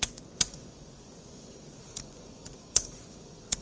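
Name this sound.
computer keyboard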